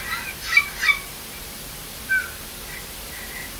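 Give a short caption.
Bird calls: a quick series of short, sharp chirps.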